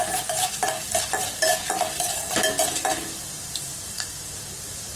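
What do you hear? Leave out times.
Mustard seeds, cumin and lentils crackling and sizzling in hot oil in a stainless steel pot.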